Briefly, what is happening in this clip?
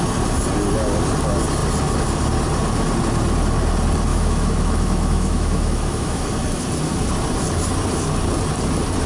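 Interior noise of a moving PAZ-32054 bus: engine running with cabin rattle and road noise, the engine's low hum shifting in pitch a few times.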